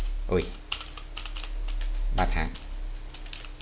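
Computer keyboard typing: a quick run of key clicks lasting about a second and a half.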